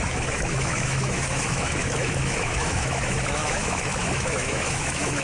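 Water rushing steadily down the open fibreglass chute of a high-speed body water slide, a constant hiss and splash.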